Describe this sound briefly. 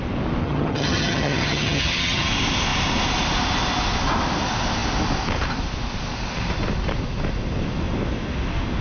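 Wind rumbling on the microphone of a camera riding on a moving bicycle, over city traffic.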